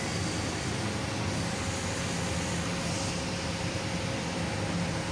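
Steady room noise: a low hum and hiss with one faint steady tone running under it, and no distinct event.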